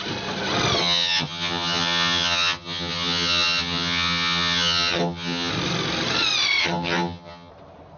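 Power drill driving screws into a wooden shutter's hinge: about six short runs of the motor's whine, a second or two each with brief pauses, the pitch dropping as each screw pulls tight. It stops about seven seconds in.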